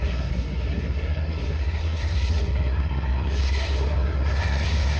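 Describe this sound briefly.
Freight train of covered hopper cars rolling past at speed.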